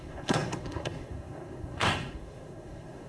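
A quick cluster of small clicks and knocks about half a second in, then one sharper, louder knock about two seconds in, over faint room hum.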